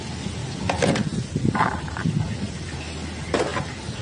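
Mud-coated plastic toys being handled and picked up, with a few light plastic knocks, one about a second in and another near the end, and soft scraping between them.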